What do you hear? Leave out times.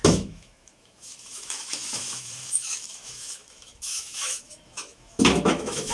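Clear plastic wrapping rustling and crinkling as a printer is unwrapped by hand.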